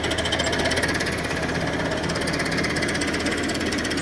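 Tractor diesel engine running steadily at low revs, with a fast, even chugging knock.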